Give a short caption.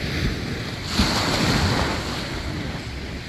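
Small ocean waves breaking and washing up a sandy beach.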